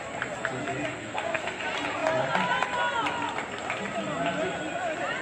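Several people's voices talking and calling out over each other, with no clear words.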